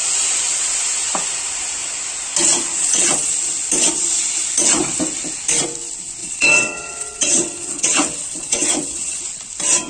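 Semolina and vegetables sizzling in a hot metal kadai as water is worked in a little at a time. From about two and a half seconds in, a steel spatula scrapes and knocks against the pan at about two strokes a second, and one knock leaves the pan ringing briefly.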